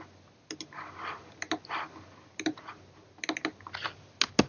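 Computer keyboard keys and clicks in short, irregular runs, a few strokes at a time, with two sharper clicks near the end.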